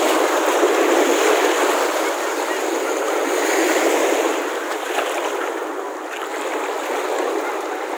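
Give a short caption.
Small waves washing up onto a sandy beach.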